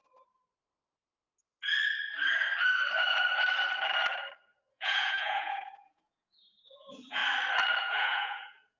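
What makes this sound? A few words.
crowing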